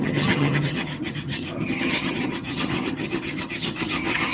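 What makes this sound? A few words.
colouring pencil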